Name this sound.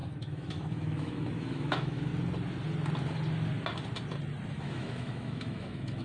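vehicle engine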